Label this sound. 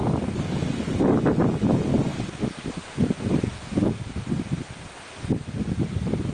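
wind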